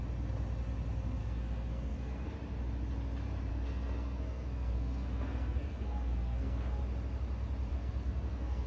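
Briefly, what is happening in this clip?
Volvo tracked excavator's diesel engine running with a steady low rumble as the machine slews round and moves off, with a few knocks from the machine along the way.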